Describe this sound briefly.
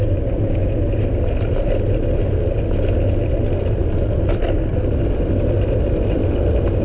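Wind buffeting the microphone of a handlebar-mounted camera on a bicycle rolling downhill at about 20 to 33 km/h, a steady low rumble.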